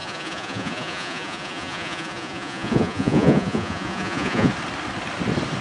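Surf breaking and wind buffeting the microphone, with the faint running of the fishing boat's engine. A run of louder rumbling gusts comes between about two and a half and four and a half seconds in.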